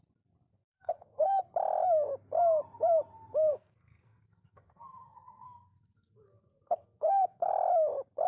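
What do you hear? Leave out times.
Spotted dove (tekukur/derkuku) cooing in the 'kuk 3' style. Five loud phrases of quick coos falling in pitch, with softer, higher single coos between them.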